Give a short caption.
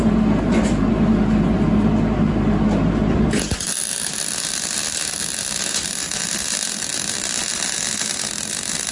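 MIG welder arc crackling steadily while welding steel brackets to tube steel.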